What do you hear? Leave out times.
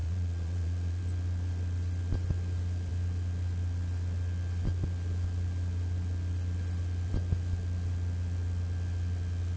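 Commuter train running on jointed track: a steady low rumble.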